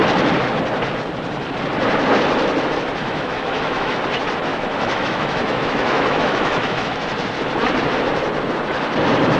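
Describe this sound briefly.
Wind and rushing sea water on a racing sailing yacht driving through heavy seas, a loud steady rush that swells in surges as waves break along the hull.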